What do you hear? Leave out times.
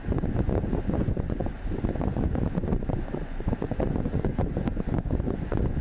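Steady low rumble and hiss with constant crackling, picked up by a dashcam's microphone inside a car standing still in a lane: fan- and wind-like cabin noise.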